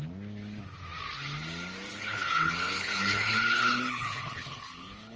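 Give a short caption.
BMW E46 320i's straight-six engine revving up and down again and again as the rear tyres spin and squeal while the car turns donuts.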